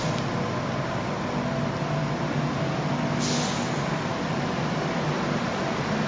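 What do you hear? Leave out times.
Bombardier light rail vehicle at the platform.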